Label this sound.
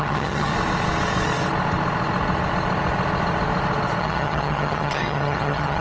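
tractor engine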